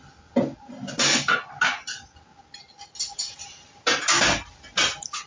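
Dishes and kitchen utensils clattering: a string of sharp clinks and knocks, irregularly spaced. A faint steady high tone runs underneath.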